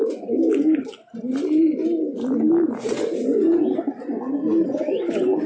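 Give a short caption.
A loft full of domestic pigeons cooing, many birds at once in a continuous, overlapping low cooing, with a few brief sharp clatters among them.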